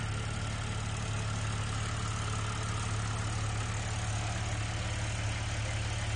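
Audi supercharged 3.0T V6 engine idling steadily, with an even low hum.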